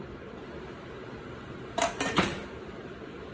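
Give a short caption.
Kitchen handling noises, plates and utensils moved on a counter.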